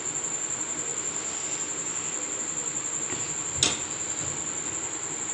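A steady high-pitched trill held without a break over a soft even hiss, with one sharp click about three and a half seconds in.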